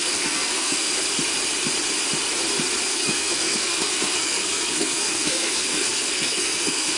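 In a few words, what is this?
lion drinking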